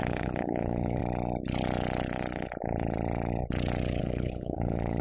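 A cat purring loudly and close to the microphone. The rumble comes in alternating stretches of a second or two with each breath in and out, under a hand stroking its head and chin.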